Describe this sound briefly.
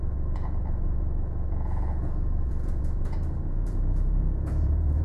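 Bus heard from inside the passenger saloon while driving: a steady low engine and road rumble.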